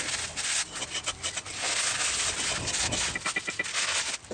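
A brick being bedded onto wet mortar by a gloved hand, with scraping and rubbing of brick against mortar and a quick run of light taps a little after three seconds in.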